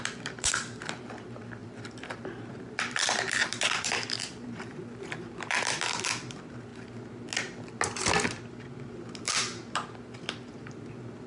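Alaskan king crab leg shell cracking and snapping as it is broken apart by hand: sharp cracks in several bursts, the densest clusters about two and a half and five and a half seconds in.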